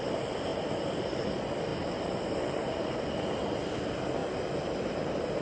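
Propane camp-stove burner running with its flame lit, a steady, even hiss.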